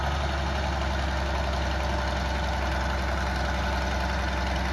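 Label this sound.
tractor engine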